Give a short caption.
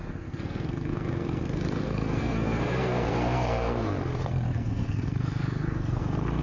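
Off-road motorcycle engine revving again and again, the pitch rising and falling with each twist of the throttle as the bike works through deep mud.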